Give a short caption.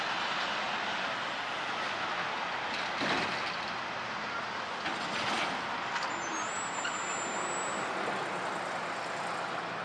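Semi-trucks rolling past at low speed: diesel engines running and tyres on the road.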